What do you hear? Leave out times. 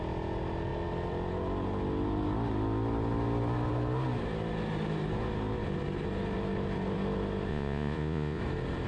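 FPV quadcopter's motors and propellers whirring, the pitch rising and falling with the throttle.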